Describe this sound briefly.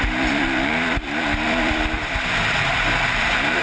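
Motocross dirt bike engine revving up and falling off again and again as the rider accelerates and shifts.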